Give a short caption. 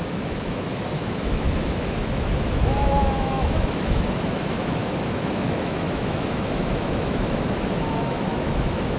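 Heavy typhoon surf breaking: a steady roar of crashing waves and white water.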